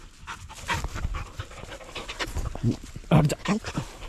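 Two dogs panting in quick breaths as they run up through the grass and start playing.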